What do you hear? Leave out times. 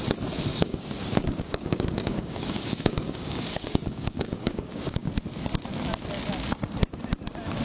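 Firecrackers packed into a burning Ravana effigy going off in a dense, unbroken barrage: many sharp bangs over continuous crackling.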